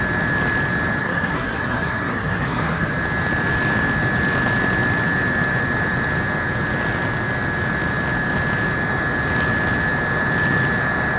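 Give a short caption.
RC foam jet's motor and propeller in flight, picked up by the onboard camera: a steady high whine that wavers slightly in pitch, over loud rushing wind noise from the airflow.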